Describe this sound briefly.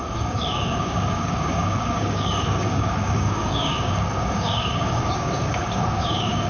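Insects trilling steadily at a high pitch outdoors.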